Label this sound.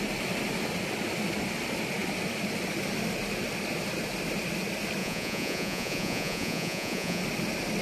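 river rapids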